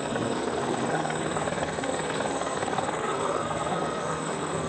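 Helicopter flying overhead, its rotor and engine making a loud, steady noise.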